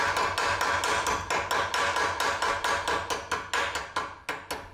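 Chipping hammer rapidly striking the slag off a steel inside-corner fillet weld made with a rutile-cellulosic electrode, about five sharp strikes a second; the strikes stop abruptly near the end.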